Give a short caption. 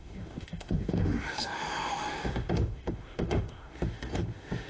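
Hand work on a plastic kayak hatch ring and screw: scattered knocks, taps and scraping of plastic.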